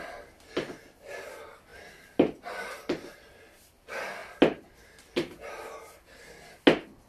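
A man breathing hard through kettlebell squat-to-overhead-press reps: four cycles, each a pair of short, sharp puffs of breath followed by a longer breath, about every two and a half seconds, in time with the lifts.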